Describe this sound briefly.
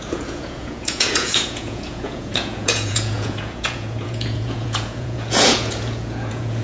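Utensils clinking and tapping against plates and bowls while eating.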